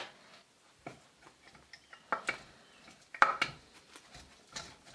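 Irregular metallic clinks and knocks as the triplex plunger pump's crankshaft and end roller bearing are worked out of the pump housing by hand, the loudest about three and a half seconds in.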